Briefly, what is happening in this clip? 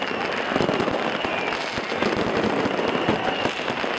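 Dense, continuous crackling and popping of many fireworks and firecrackers going off at once, a steady barrage with no single bang standing out.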